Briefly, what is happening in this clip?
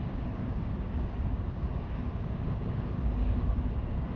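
Steady low outdoor rumble, with gusts of wind buffeting the microphone several times.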